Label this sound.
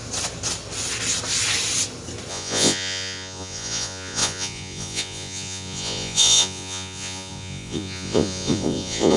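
spray can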